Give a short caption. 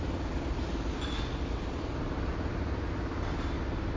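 Steady road-traffic noise, a low rumble from the engines and tyres of passing cars, buses and trucks.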